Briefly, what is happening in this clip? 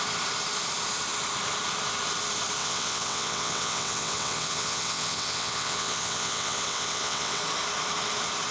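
Mi-8 helicopter's turbine running during start-up with a steady high whine while the rotor is still at rest.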